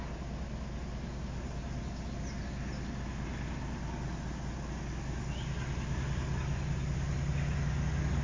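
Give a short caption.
GE Evolution Series (GEVO) diesel locomotive's V12 engine chugging under load as it pulls a freight train away, a fast steady pulse.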